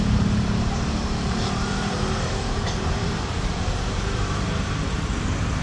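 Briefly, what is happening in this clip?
Steady rumble of road traffic and vehicle engines, with a few faint clicks.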